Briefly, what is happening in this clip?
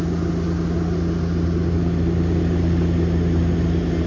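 Loud, steady in-flight cabin drone of a small passenger plane's engines.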